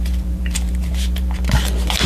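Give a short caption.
A sheet of A4 paper being folded and creased by hand: soft rustling with scattered crisp crinkles as the wing of a paper airplane is folded over and the crease pressed flat.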